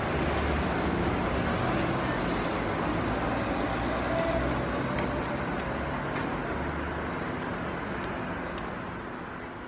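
City street traffic with a bus engine running close by, a steady low rumble. The sound slowly fades out near the end.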